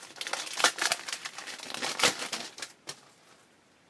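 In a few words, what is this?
foil wrapper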